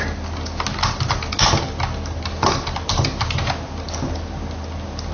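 Computer keyboard typing: scattered, faint key clicks that thin out after about four seconds, with one slightly louder click near the end.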